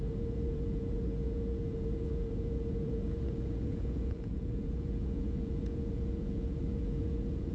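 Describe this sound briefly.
Cabin noise inside a Boeing 737-800 on final approach with flaps extended: the CFM56 engines and rushing airflow make a steady, loud rumble with a constant mid-pitched drone running through it.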